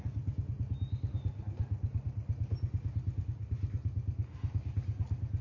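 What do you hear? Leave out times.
Small underbone motorcycle's single-cylinder engine idling with a steady, rapid low putter.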